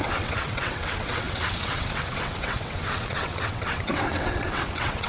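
A hand trigger spray bottle spritzing smoked pork ribs hanging in a pit barrel cooker, in many short, faint squirts.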